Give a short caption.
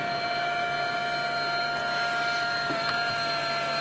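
HumminGuru ultrasonic vinyl record cleaner running with its basin empty of fluid, the record spinning: a steady motor whine made of several high tones over a low hum.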